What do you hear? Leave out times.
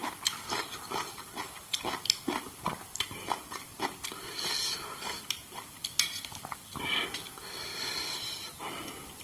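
Close-up chewing and mouth sounds of a person eating a mouthful of rice, a steady run of many short wet smacks and clicks.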